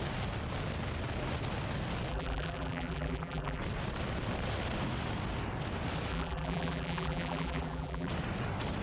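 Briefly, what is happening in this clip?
Steady wind rumble on the microphone of a scooter riding at highway speed, with engine and tyre noise running underneath.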